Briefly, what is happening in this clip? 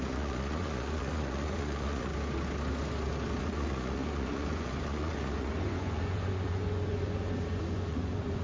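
Kubota combine harvester running steadily under load while harvesting rice, a dense engine and threshing drone with a strong low hum.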